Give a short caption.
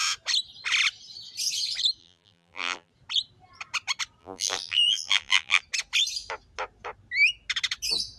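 Javan myna singing: long runs of rapid clicking chatter, harsh squawks and curving whistled notes, broken by short pauses.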